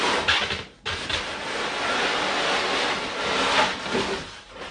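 White cardboard sleeve being slid up off a large cardboard model box: a long scraping rub of cardboard on cardboard, broken briefly about a second in and fading near the end.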